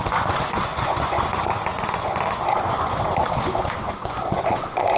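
Paintball markers firing around the field: a scatter of irregular sharp pops and taps with no steady rhythm.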